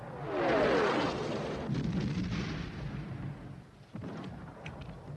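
Artillery shell explosion about half a second in, with a falling tone at its start and a rumble that dies away over about two seconds, followed by a few scattered sharp cracks.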